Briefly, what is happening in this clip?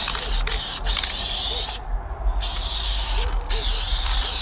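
Aerosol spray-paint can hissing as paint is sprayed in long, near-continuous bursts, with a few brief breaks where the nozzle is let go.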